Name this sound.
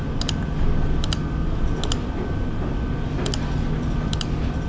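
computer mouse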